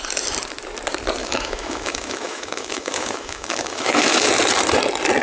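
Plastic bag of potting soil crinkling as it is tipped and shaken, with soil pouring out into a pot; a louder stretch of rustling comes about four seconds in.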